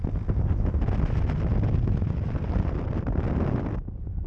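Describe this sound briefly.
Single-engine piston plane idling on the ground, a steady low drone, with propeller wash hissing on the microphone and clothing rustling and knocking as people climb into the cabin.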